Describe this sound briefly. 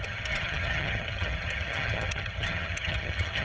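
Dogsled running over a snowy trail: a steady hiss and scrape of the runners on snow with many small knocks and rattles from the sled, over a constant low rumble.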